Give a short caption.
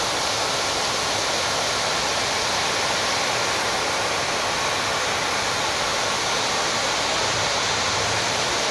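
Water cascading down the stone walls of the 9/11 Memorial reflecting pool and into its central void: a steady, even rush of falling water.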